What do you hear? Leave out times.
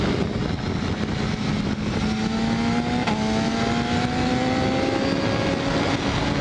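BMW HP4's inline-four engine on board at track speed, its pitch climbing again and again as it pulls through the gears and dropping at each shift, under a heavy rush of wind and road noise.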